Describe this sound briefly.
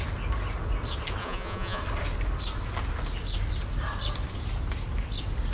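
Rural outdoor ambience: small birds chirping repeatedly over a steady low rumble and a faint steady high-pitched hum.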